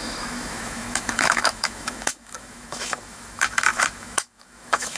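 Plastic clicks and taps as Blu-ray discs are handled and pressed onto the hubs of a steelbook case's plastic disc tray, in two short clusters of clicks.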